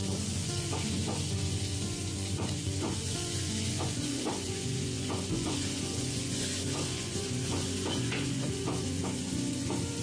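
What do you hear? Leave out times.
Breaded chicken breasts sizzling as they fry in olive oil in a nonstick pan, a steady hiss with scattered sharp clicks and pops.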